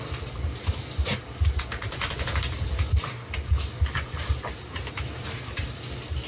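Wet beagle scrabbling and rubbing itself on bath towels on the floor: irregular dull thumps and scratching, with a quick run of about ten sharp clicks a little over one and a half seconds in. A room heater runs underneath.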